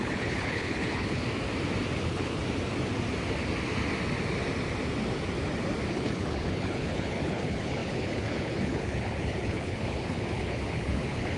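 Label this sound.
waterfall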